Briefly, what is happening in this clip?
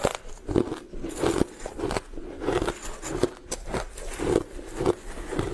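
Fluffy shaved ice being bitten and chewed.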